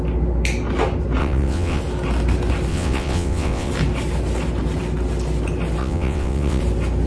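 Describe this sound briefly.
A man chewing a spoonful of kimchi: faint mouth and teeth noises, many small clicks scattered throughout, over a low steady hum.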